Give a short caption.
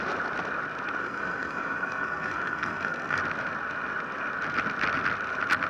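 Road bicycle coasting fast downhill on asphalt: a steady rush of wind and tyre noise with a high, steady hum, broken by sharp knocks as the bike hits bumps in the road.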